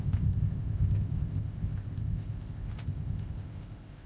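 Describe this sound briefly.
Thunder rumbling in two rolls.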